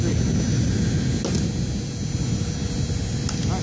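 A pitched baseball popping into a catcher's leather mitt once, a single sharp smack about one and a half seconds in, with a fainter click about two seconds later, over a steady low background rumble.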